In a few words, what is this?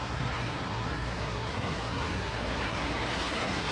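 ambient noise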